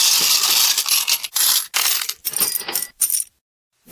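A shower of coins clinking and jingling, which cuts off suddenly about three and a half seconds in. A brief low vocal sound follows near the end.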